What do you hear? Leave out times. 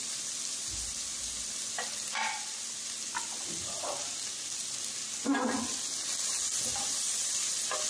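Chopped onion and cabbage frying in hot mustard oil in a kadhai, being half-fried.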